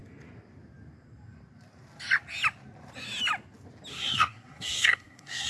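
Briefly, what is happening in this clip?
Chicken squawking in short calls that fall in pitch.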